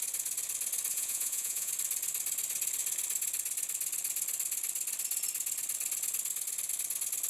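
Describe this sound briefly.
Jensen 20 toy live-steam engine running fast with belt-driven toy generators: a steady, rapid mechanical clatter with a strong high hiss.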